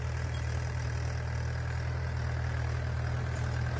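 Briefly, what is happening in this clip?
Mahindra 475 DI tractor's four-cylinder diesel engine running steadily while it pulls a rotavator through dry soil.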